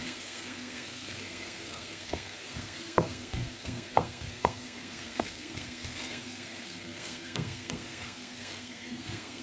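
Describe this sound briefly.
Chicken, carrot and onion strips sizzling in a frying pan while a wooden spatula stirs them, scraping and knocking against the pan in irregular strokes.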